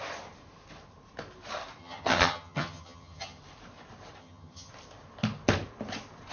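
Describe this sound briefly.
Irregular knocks, bumps and scrapes of timber boards and corrugated plastic sheeting being handled on wooden floor joists.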